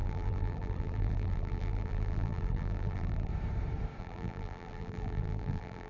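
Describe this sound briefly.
Ferry engines running, heard from the open deck: a steady low rumble with a constant machinery hum.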